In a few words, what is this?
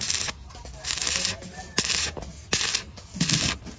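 scraping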